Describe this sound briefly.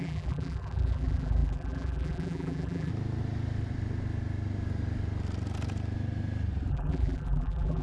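Honda CB500X's parallel-twin engine running as the motorcycle rides a dirt track, with tyres crunching over the dirt.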